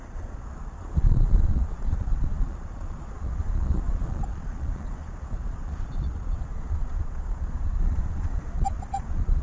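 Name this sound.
metal detector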